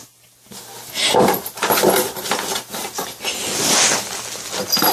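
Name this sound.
pet animal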